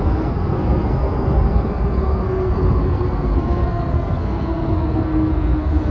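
MTR M-train electric multiple unit's traction motors whining, the howl sliding steadily down in pitch as the train slows into a station, over a steady rumble of wheels on rail heard from inside the car.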